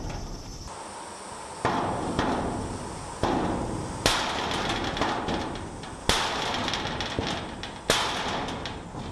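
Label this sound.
hammer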